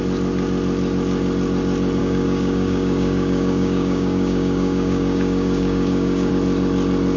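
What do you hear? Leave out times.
Small air compressor running with a steady hum, feeding a wooden UGears pneumatic engine kit that runs only just. Much of the air leaks past the kit's main piston and piston valve.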